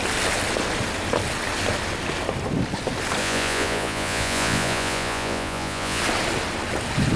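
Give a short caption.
Wind rushing over the camcorder microphone with water lapping and washing, swelling and easing.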